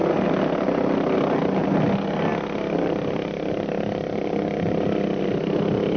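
Motorcycle engines running steadily, a continuous drone with no sharp events.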